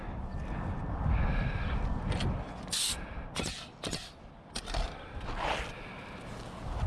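Pneumatic coil roofing nailer firing twice, about half a second apart near the middle, driving nails through asphalt shingles, just after a brief hiss. Rustling and scraping of shingles being handled before and after.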